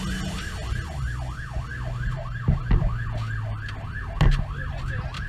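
Pierce fire engine's siren in a fast yelp, about four rising-and-falling sweeps a second, heard from inside the cab over the truck's engine running, whose note drops a little over a second in. Two loud knocks about 3 and 4.3 seconds in.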